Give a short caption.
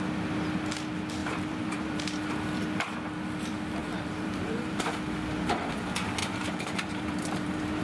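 Peterbilt 520 McNeilus rear-loader garbage truck running with a steady hum while wooden pallets in its hopper crack and splinter as they are crushed.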